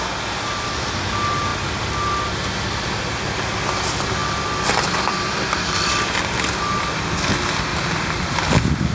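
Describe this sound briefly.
An engine running somewhere in the yard, heard as a steady low hum that shifts a little in pitch.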